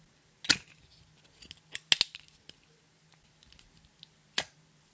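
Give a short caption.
Red slime being handled from plastic cherry-shaped containers.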